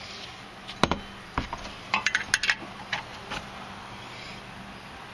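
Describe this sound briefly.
Scattered metallic clicks and clinks of a 17 mm wrench on the engine's oil drain plug as the plug is put back into the oil pan and snugged up.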